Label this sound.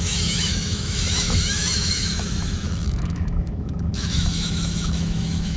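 fishing reel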